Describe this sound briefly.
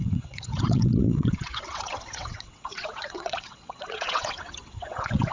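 Shallow seawater splashing and sloshing in uneven surges.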